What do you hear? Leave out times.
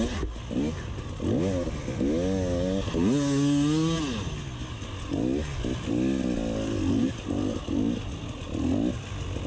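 Enduro motorcycle engine under hard riding, revving up and down over and over as the throttle is opened and shut through sandy ruts.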